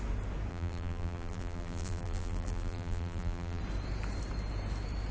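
A few scattered keystrokes on a computer keyboard as code is typed, over a steady low electrical hum and hiss.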